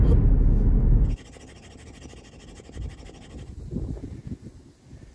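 Car driving on a road, heard from inside the cabin: a steady low rumble of road and engine noise that cuts off abruptly about a second in, leaving only faint low rustling, like light wind.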